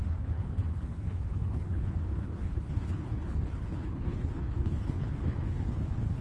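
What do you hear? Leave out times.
Outdoor city street ambience: a steady low rumble, like traffic or wind, with no clear single event.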